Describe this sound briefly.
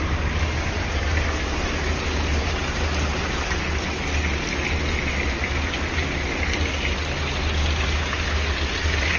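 Water spilling from a wooden flume onto an overshot waterwheel and splashing through its buckets, a steady rush.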